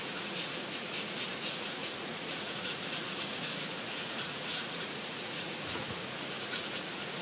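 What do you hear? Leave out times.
Marker nib scratching faintly over stamped cardstock in stretches of short colouring strokes, with a few soft knocks as the hand and pen touch down.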